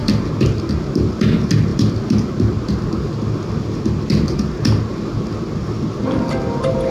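Palms pressing and patting a ball of oiled roti canai dough flat on a wooden board: irregular soft taps and slaps, the loudest about one and a half seconds in.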